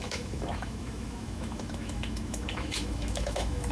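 A person taking a drink: a few faint swallowing clicks and gulps, spread over several seconds.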